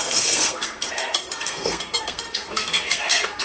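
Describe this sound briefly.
Eating at the table: noodles being slurped, with a metal spoon clinking in a glass mug and chopsticks tapping a plate. Several short sharp clinks are scattered between the slurps.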